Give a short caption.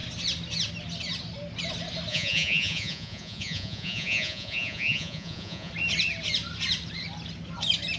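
A flock of aviary birds calling all at once: a dense chatter of short, overlapping squawks and chirps. A steady low hum runs underneath.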